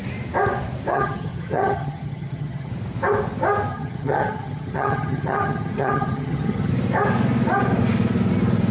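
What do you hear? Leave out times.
Baby macaque calling over and over: short, high-pitched cries, often in quick pairs or threes.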